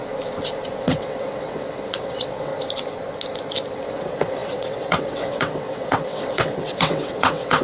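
Light handling clicks, then about six sharp taps roughly two a second in the second half, louder toward the end: a small ink pad being dabbed against a clear stamp on an acrylic stamping block.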